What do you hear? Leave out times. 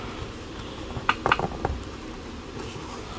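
Gray plastic action figure being handled and posed on a tabletop.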